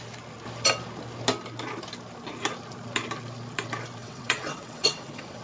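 White wine, lime and butter sauce with capers simmering and sizzling in a frying pan, with sharp clicks and taps every half second or so as fried chicken breasts are laid in and a spoon bastes them against the pan.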